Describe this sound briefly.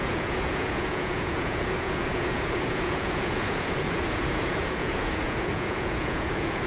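Electric motor and propeller of a fixed-wing FPV plane running steadily at cruise, heard through the onboard camera, with a constant mid-pitched drone over loud wind rush.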